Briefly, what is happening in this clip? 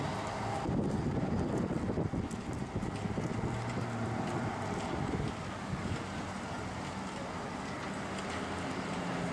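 Diesel buses pulling away and passing one after another, their engines running and accelerating.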